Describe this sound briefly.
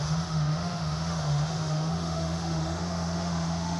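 International Harvester 1066 pulling tractor's turbocharged diesel run flat out under heavy load as it drags a weight transfer sled, belching black smoke. A loud, steady engine note with a hissing top, its pitch sagging a little as the sled bears down.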